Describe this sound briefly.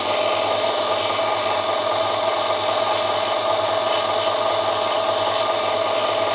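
Bench polisher (a Workzone bench grinder with a buffing wheel) running steadily with a strong hum, used to polish the razor scales.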